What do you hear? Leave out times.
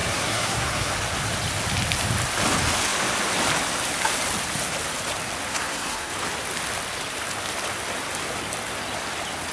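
Small sea waves washing and splashing over the rocks of a breakwater in a steady surf wash.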